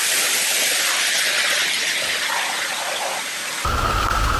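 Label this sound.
rain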